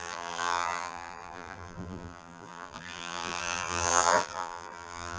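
Redcat Terremoto 10 brushless RC monster truck running fast on a 3S LiPo. Its motor and tyre noise on the gritty pavement swell as it approaches, are loudest about four seconds in, then drop away quickly.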